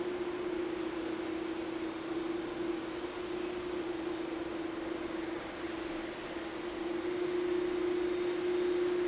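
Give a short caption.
Boeing 787-9's GEnx-1B turbofan engines idling as the airliner taxis past.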